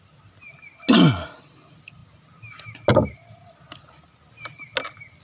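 Two loud plunks of a wooden stick struck down into the water beside a small boat, about two seconds apart, each ending in a low bloop that drops in pitch. A few faint knocks follow.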